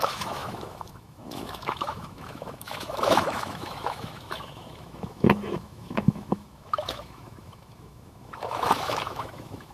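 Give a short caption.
Rubber boots wading and stomping through shallow muddy water, each step splashing and sloshing.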